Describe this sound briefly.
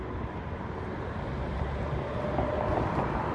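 A vehicle engine running steadily, with wind noise on the microphone.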